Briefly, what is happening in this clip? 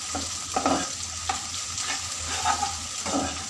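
Sliced onions and garlic sizzling in hot soybean oil in a non-stick wok, stirred with a spatula that scrapes and clicks against the pan now and then.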